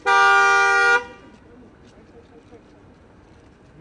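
Car horn sounding one steady blast of about a second, two pitches together, starting just after the start and cutting off sharply.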